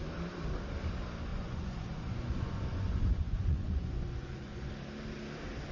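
Four-wheel-drive utility vehicle's engine running as it drives off-road, with a low rumble that grows loudest about halfway through and then eases.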